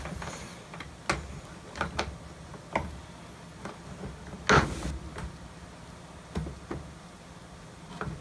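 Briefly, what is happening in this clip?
Utility knife being worked through a scribed cut line in a plastic car door panel.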